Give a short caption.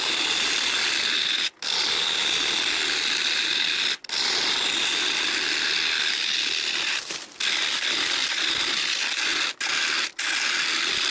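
Turning tool cutting the inside of a large pine bowl spinning on a wood lathe: a loud, continuous rasping hiss of shavings peeling off.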